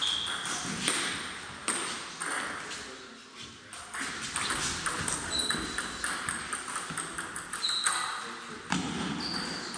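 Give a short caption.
Table tennis balls clicking off bats and the table in a run of rallies, the hits coming in quick irregular series with pauses between points.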